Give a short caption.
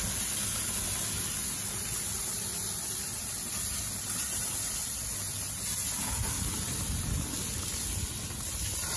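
Skewered kebabs sizzling over a gas grill's burners, a steady hiss over a low rumble, with a few light knocks.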